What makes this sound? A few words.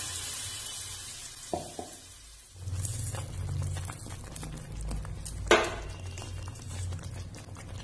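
frying food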